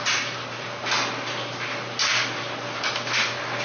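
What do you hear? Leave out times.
Clothes dryer running.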